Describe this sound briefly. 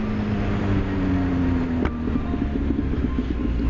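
Kawasaki Z800 motorcycle's inline-four engine running at road speed.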